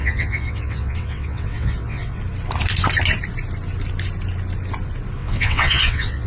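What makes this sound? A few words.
water splashing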